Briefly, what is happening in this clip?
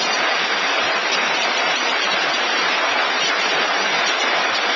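Paper take-away box forming machine running: a steady, dense mechanical clatter of many small ticks over a hiss.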